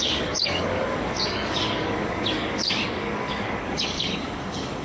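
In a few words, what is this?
bird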